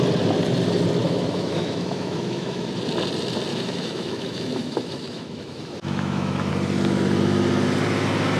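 Ford Ranger pickup's engine running at low, steady revs while driving slowly over rough off-road ground. The sound changes abruptly about five and a half seconds in, after which a steady engine drone is louder.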